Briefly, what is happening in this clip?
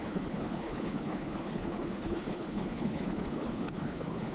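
Steady rush of a shallow river flowing over rocks.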